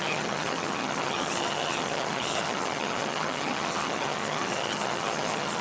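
River water rushing over a rocky shoal and through shallow rapids: a steady, even wash.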